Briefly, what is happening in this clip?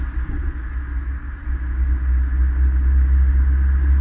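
Borla aftermarket exhaust on a 2013 Hyundai Veloster Turbo's 1.6-litre turbocharged four-cylinder, heard while the car is driven on the road.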